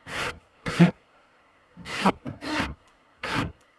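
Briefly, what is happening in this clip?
Short scraping, rasping strokes of a tool working on a plasterboard panel, coming in runs of two to four with brief pauses between.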